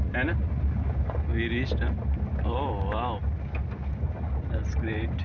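Steady low rumble of a Honda car rolling slowly, heard from inside the cabin, with a few short bits of talk over it.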